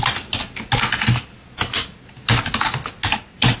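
Computer keyboard being typed on: irregular runs of keystroke clicks in quick bursts with short pauses, stopping shortly before the end.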